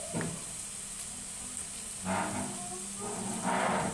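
Minced garlic and crushed black pepper sizzling in melted margarine in a non-stick pan. A spatula stirs them through, making a brief knock about half a second in and two louder swells of scraping and sizzle later on.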